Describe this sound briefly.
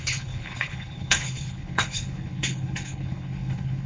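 Metal ladle and slotted spoon scraping and clinking against an iron kadai and a steel bowl as cooked potato filling is scraped out, a string of sharp clinks and scrapes. A steady low hum runs underneath.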